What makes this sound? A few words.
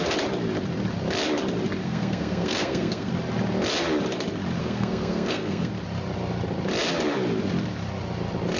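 motorcycle engine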